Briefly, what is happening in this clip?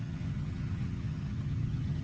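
Exmark Lazer Z zero-turn mower's engine running steadily under mowing load, a constant drone with small shifts in pitch as the mower turns.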